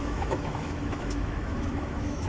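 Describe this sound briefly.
Plastic parts of a Clatronic vacuum cleaner's open housing and cord reel clicking and knocking as they are handled.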